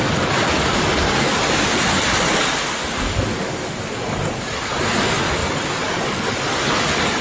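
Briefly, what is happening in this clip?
Ocean surf breaking and washing up on a beach.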